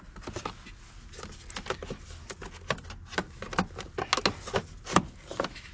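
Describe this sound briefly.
Hard plastic air-intake duct in a Renault Espace 5 engine bay being worked back onto its fittings by hand: a run of irregular clicks, taps and knocks of plastic against plastic.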